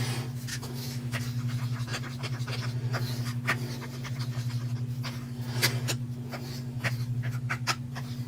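Acrylic paint being stirred in small cups: faint, irregular scraping and tapping of the stirrer against the cup, over a steady low hum.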